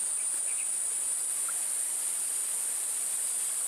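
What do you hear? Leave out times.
Steady high-pitched drone of insects, with a couple of faint short chirps.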